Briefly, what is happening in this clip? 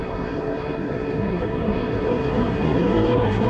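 VR Sr2 electric locomotive hauling an InterCity train of double-deck coaches as it pulls into a station.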